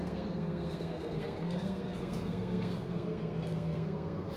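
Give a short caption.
Interior of a moving city bus: a steady drive hum and road rumble with a few brief rattles.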